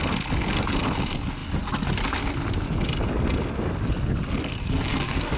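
Mountain bike riding fast downhill over rocky dirt singletrack: heavy wind buffeting on the camera microphone and tyre rumble, with scattered clicks and rattles from the bike jolting over rocks and roots.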